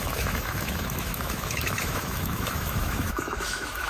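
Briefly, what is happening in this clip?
Water coming to the boil in a small metal kettle on a grate over a wood campfire, with the fire crackling and snapping.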